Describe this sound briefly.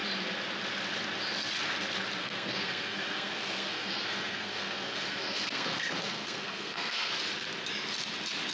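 A cleaver slicing roast pork on a thick wooden chopping block, with a few sharp knocks of the blade striking the block. Under them runs a loud, steady rushing noise.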